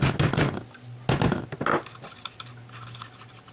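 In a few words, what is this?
differential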